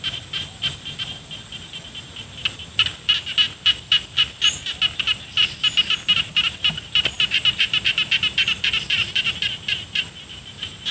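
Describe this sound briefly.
Small rice-paddy frogs (khiat ja na) calling in fast trains of clicking pulses, in several bouts that swell and fade.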